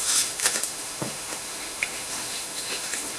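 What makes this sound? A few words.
chewing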